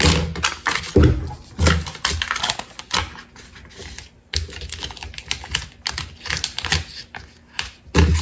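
Irregular crinkles, taps and small scrapes of vinyl decal transfer paper being handled and its backing peeled away on a worktable, with a single heavier thump about a second in.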